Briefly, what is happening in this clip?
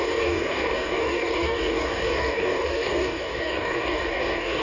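Steady rush of wind and road noise from a road bike in motion, picked up by a camera mounted on its handlebar.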